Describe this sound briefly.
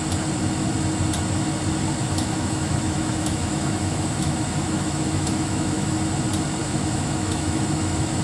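Hotpoint heat pump tumble dryer running.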